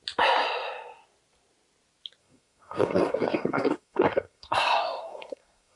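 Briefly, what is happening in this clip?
Hot ramyeon broth slurped from a wooden ladle: a string of short slurps.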